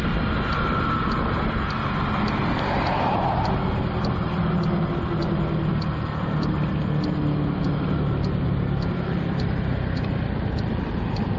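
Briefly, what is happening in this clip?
2007 Honda Ruckus's 49cc four-stroke single-cylinder engine running under a steady rush of wind and road noise.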